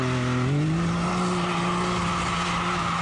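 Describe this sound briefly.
Can-Am Maverick X3 side-by-side's turbocharged three-cylinder engine under hard acceleration.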